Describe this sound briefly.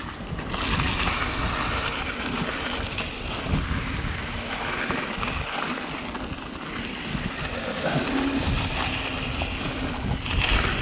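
Mountain bike rolling downhill on a dry dirt trail: tyres on dirt and loose stones with the bike rattling, and steady wind rushing over the microphone.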